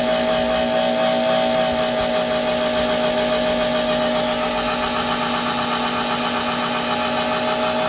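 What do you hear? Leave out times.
Wax-cylinder shaving machine running steadily as its cutter takes a final light cleanup pass that erases a wax cylinder record, together with a shop vac drawing up the shavings: a steady motor hum and whine over a hiss.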